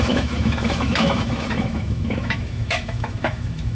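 Lit charcoal briquettes clattering out of a metal chimney starter into a kettle grill, with scrapes and knocks of metal as the coals are pushed out. A run of sharp clanks, the loudest about a second in and near three seconds.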